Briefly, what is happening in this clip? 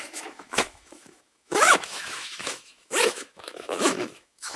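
Hook-and-loop (Velcro) flap inside an Eberlestock FAC Track V3 backpack being peeled open in a series of short ripping pulls, about five of them.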